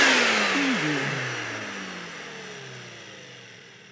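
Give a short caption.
Indoor vacuum cleaner running with a steady high-pitched whine.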